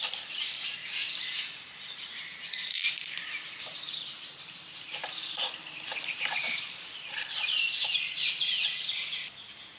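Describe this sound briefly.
Kitchen knife cutting and scraping through raw pig feet on a wooden cutting board: a run of sharp clicks and rasping strokes as the blade works through skin and gristle and taps the board.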